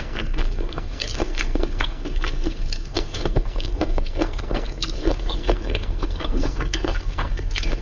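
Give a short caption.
Close-miked chewing of soy-marinated shrimp and chopped greens: many small wet crunches and mouth clicks, over a steady low electrical hum.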